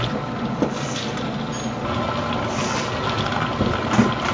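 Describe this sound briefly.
Motor-driven stirring paddle of a steel cooking kettle churning peanuts through hot sugar syrup: a steady motor hum under the wet scraping and rattle of the nuts against the pan. The clatter is busiest.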